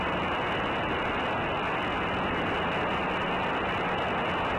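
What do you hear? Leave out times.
Senior Telemaster radio-controlled model airplane in steady flight, heard from a camera on board: a loud, unbroken rush of propeller and wind noise with a faint steady hum underneath.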